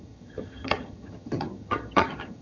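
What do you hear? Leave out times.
Scattered light clicks and taps.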